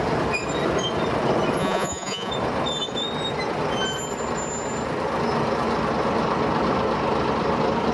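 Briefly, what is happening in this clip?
Small diesel shunting locomotive running steadily close by, a constant engine drone.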